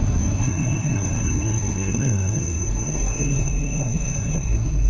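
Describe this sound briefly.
Mitsubishi Fuso truck's diesel engine running steadily under load, heard inside the cab while descending a hill.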